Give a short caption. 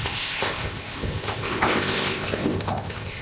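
Chopped onions and tomatoes sizzling in a steel kadai on a gas stove, stirred with a spatula that scrapes and clicks against the pan a few times.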